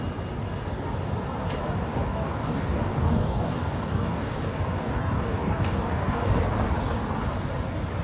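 Steady low rumble of outdoor background noise, with wind on the microphone.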